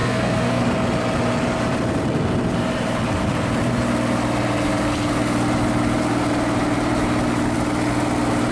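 International Harvester 5288 tractor's turbocharged six-cylinder diesel running steadily under load, pulling a six-bottom moldboard plow.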